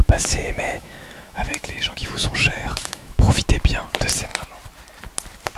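Close-miked whispering, broken up by sharp clicks and two heavy low thumps, about half a second and three seconds in, from leather-gloved hands moving at the microphone.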